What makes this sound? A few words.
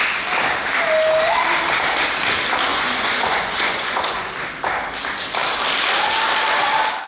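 audience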